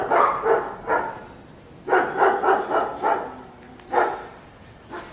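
Small white dog barking: quick runs of several high, sharp yaps, then two single barks near the end.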